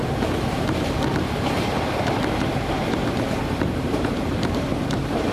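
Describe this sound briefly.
Interior running noise of a KiHa 40-series diesel railcar under way: a steady engine drone and rumble of wheels on rail, with a few faint clicks over the track.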